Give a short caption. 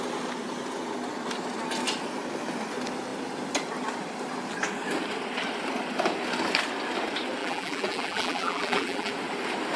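Moored boats and pontoons cracking and crunching as a cargo ship's bow grinds through them: irregular snaps and bangs over a steady rush of churned water, with a low steady hum underneath.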